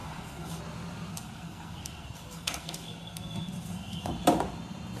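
Handling noise as a multimeter is brought over an open amplifier chassis: a few light clicks and one louder knock about four and a half seconds in, over a steady low background hum.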